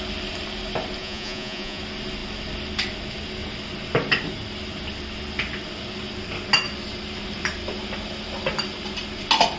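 Masala frying in oil in a wide steel pan, with a steady sizzle, while a spatula scrapes and knocks against the pan now and then as it is stirred.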